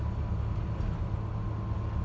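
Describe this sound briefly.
Cabin noise of a Volvo B9TL double-decker bus underway, heard from inside the upper deck: a steady low drone from its six-cylinder diesel engine, with road noise.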